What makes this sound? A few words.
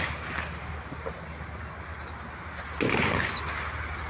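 thumps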